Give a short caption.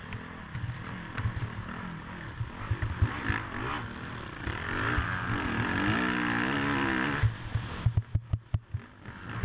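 A vehicle engine revving up and down over and over as it is driven, heard from on board, with rumbling wind on the microphone and scattered knocks.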